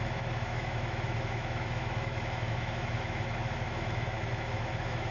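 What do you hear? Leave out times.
Cessna 172 piston engine and propeller droning steadily in cruise flight, mixed with a constant rush of air over a camera mounted outside the cabin.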